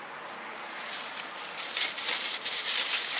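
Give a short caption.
Tissue paper crinkling and rustling in the hands as a wrapped package is opened.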